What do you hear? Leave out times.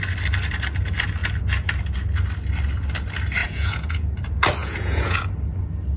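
Small clicking and rattling of matches being handled in a matchbox.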